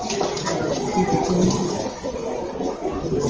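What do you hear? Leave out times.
Thin Bible pages rustling as they are leafed through, in irregular short bursts, with faint low murmured voices underneath.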